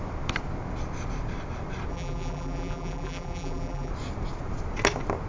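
Paper blending stump rubbing over graphite shading on drawing paper: faint, short scratchy strokes over a steady low background rumble, with a sharp click about four and a half seconds in.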